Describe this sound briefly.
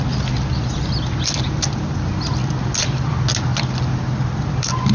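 A chicken pecking at dirt and at a foil pan: a scattering of sharp, irregular clicks.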